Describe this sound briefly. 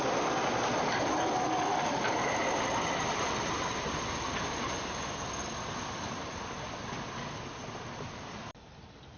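Miniature railway train running past on its narrow-gauge track, the sound of the wagons fading steadily before cutting off abruptly.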